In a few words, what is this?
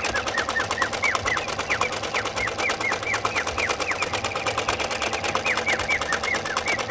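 toy tractor motor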